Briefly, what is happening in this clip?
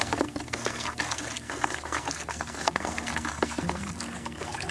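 Water with dissolved fertilizer powder being stirred with a stick in a plastic bucket: swishing and sloshing, with many small clicks and scrapes of the stick against the bucket.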